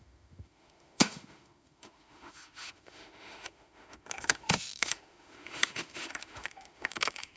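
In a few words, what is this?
DVD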